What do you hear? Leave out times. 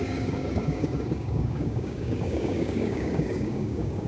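Dutch NS double-deck electric train passing close by.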